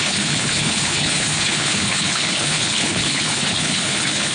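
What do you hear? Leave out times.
Split white fish deep-frying in hot oil in a wok: a steady, loud sizzle.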